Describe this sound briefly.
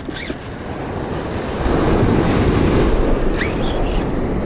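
Small surf waves breaking and washing up onto the sand close by, with wind buffeting the microphone.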